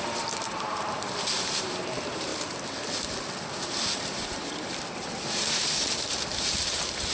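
Dry bracken and grass rustling and crackling in irregular bursts as two cats wrestle and roll in it.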